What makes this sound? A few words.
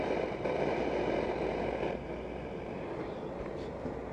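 TV static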